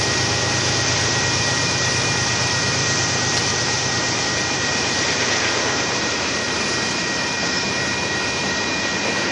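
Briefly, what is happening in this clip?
Union Pacific freight train rolling past, a steady loud rumble and clatter of wheels on rail with long, high squealing tones from the wheels.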